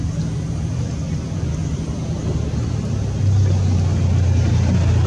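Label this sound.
vehicle engine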